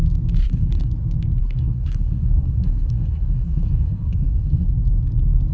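A steady low rumble of night ambience, with faint scattered ticks above it.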